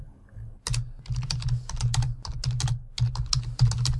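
Typing on a computer keyboard: a quick run of keystrokes starting about a second in, as a line of text is entered into a document.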